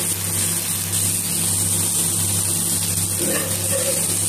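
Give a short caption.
Oil sizzling steadily on a hot tawa under shallow-fried Indian mackerel (bangda), with a low steady hum beneath.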